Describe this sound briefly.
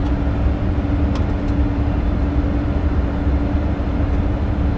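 Steady cockpit noise of a Boeing 747-400 on the ground after landing: a low rumble and hum with one steady mid-pitched tone.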